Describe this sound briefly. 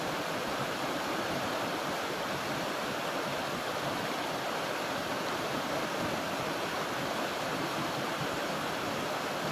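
Mountain stream rushing and splashing over rocks: a steady, dense rush of water.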